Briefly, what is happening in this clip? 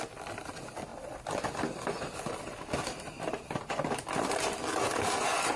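Cardboard Funko Pop box being opened and its clear plastic blister insert pulled out: rustling, crinkling and scattered clicks of card and plastic, coming in bursts.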